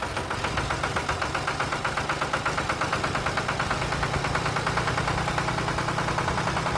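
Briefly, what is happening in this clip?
Tractor engine chugging steadily with a fast, even knocking pulse.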